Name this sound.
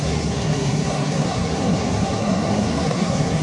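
aircraft engine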